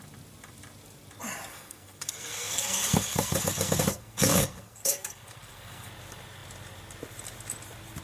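Rustling and scraping of a coiled, foam-insulated copper line set being pulled and handled, building to a quick rattling and then two loud knocks about four and five seconds in.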